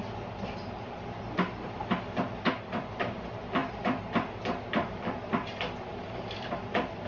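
A run of short, sharp clicks and taps, irregular at about two or three a second, starting about one and a half seconds in and stopping shortly before the end, over a steady low hum.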